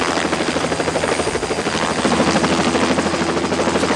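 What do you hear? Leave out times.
Helicopter rotor blades chopping in a fast, even beat over a steady engine hum.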